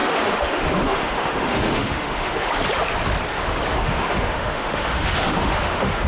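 Small waves washing and splashing around a paddleboard in shallow water at a pebble shore, swelling in a few louder surges, with wind rumbling on the microphone.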